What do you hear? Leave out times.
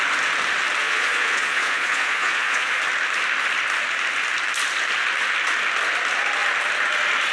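A small audience applauding steadily.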